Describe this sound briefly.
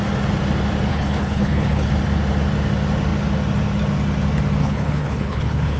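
Steady low engine hum.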